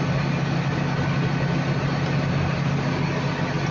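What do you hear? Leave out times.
Hitachi Class 802 bi-mode train's underfloor diesel engines running steadily as it stands at the platform ready to depart, a low, even hum.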